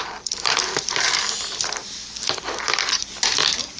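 Plastic toys clattering and knocking on a high-chair tray in a run of small irregular clicks, with one sharp knock near the end.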